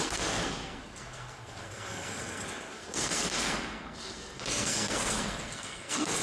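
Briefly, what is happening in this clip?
Punches landing on a heavy punching bag.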